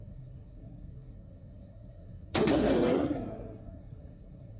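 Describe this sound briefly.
Century Arms WASR-10 AK-pattern rifle firing single 7.62×39mm shots.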